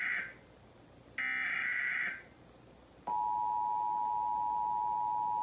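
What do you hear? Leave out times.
Emergency Alert System Required Monthly Test played through a television's speaker.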